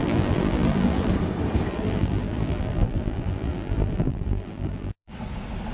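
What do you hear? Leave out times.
Freight trains passing close at speed.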